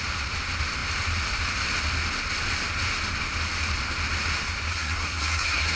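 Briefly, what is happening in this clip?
Motorcycle riding at a steady cruising speed, heard on a bike-mounted GoPro: a constant low rumble with steady wind rush over the microphone.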